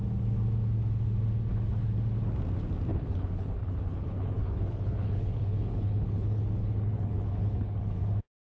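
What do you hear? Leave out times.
Bass boat's outboard motor running steadily at speed, a low drone with wind and water rushing past the hull.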